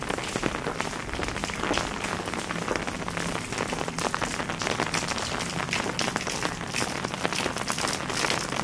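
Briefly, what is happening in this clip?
Steady rain falling on a wet cobblestone street, a continuous hiss thick with close individual drips and splashes.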